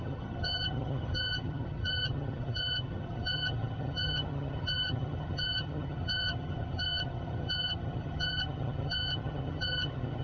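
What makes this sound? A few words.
warning buzzer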